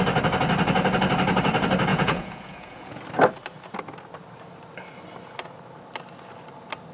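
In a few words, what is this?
car starter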